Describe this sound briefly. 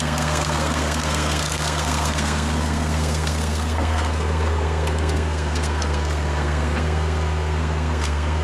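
Kubota mini excavator's diesel engine running steadily under load while its bucket and thumb grab and lift tangled brush, with repeated cracking and snapping of branches.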